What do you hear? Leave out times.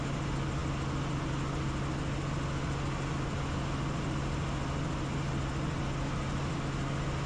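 Helicopter in flight: loud, unchanging engine and rotor noise with a steady low hum.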